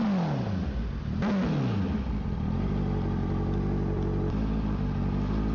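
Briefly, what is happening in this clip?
Honda CBR650F's inline four-cylinder engine revved at a standstill: it idles.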